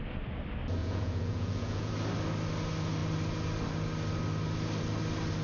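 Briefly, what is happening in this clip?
Extreme 745 aluminium fishing boat underway at speed: its outboard motor running steadily over the rush of the wake, with wind buffeting the microphone.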